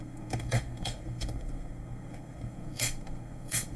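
Plastic housing of a Garmin GTM traffic receiver module being pressed shut by hand: a few light clicks, then two sharp snaps close together near the end as the snap-fit catches lock.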